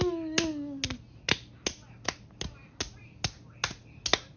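A person's voice holding a drawn-out, falling cheer that trails off about a second in, over a steady run of sharp clicks, about two and a half a second.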